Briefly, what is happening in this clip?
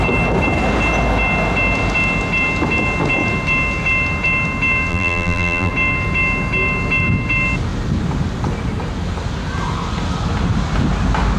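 CSX diesel locomotive's engine rumbling as it rolls slowly toward the camera.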